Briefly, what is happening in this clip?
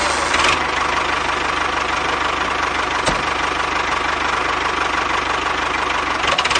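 Motor of a homemade mini tractor running: first a thinner sound with a steady high whine that fades out.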